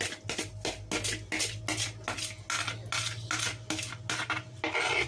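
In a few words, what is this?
spoon and bowl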